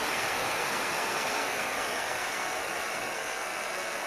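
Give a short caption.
Electric RC model aircraft's motor and propeller running under heavy wind rush.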